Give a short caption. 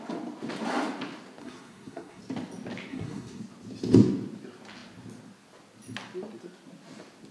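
Stage chairs and microphone stands being moved and set up: scattered knocks, bumps and clunks over low steady background noise.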